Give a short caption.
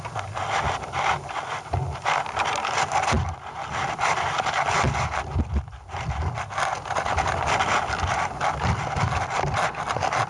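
Irregular knocks and rubbing on a camera payload hanging under a tethered balloon as it is lifted and rises, over a steady haze of wind on its microphone.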